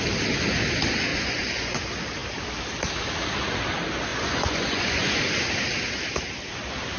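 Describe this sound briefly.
Small surf breaking and washing along the shore under a steady hiss of wind.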